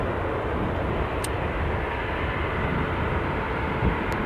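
Airbus A350-1000's twin Rolls-Royce Trent XWB-97 turbofans at taxi power, a steady rumble and rush of jet noise as the airliner taxis past.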